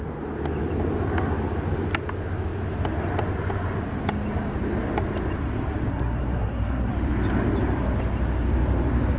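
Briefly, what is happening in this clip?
QantasLink Bombardier Dash 8 Q400 turboprop airliner passing over on approach with its gear down, its engines and propellers giving a steady low drone that swells a little and eases off.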